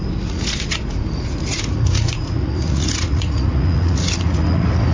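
Kitchen scissors snipping napa cabbage leaves into small pieces: a string of crisp, irregular cuts, roughly one or two a second.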